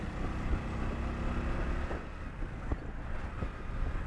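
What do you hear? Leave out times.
Wind rushing over the microphone of a moving commuter motorcycle, with the bike's engine and passing road traffic underneath.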